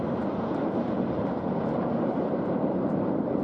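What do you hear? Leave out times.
Steady jet noise from a formation of nine BAE Hawk T1 jet trainers flying by, each powered by a single Rolls-Royce Turbomeca Adour turbofan.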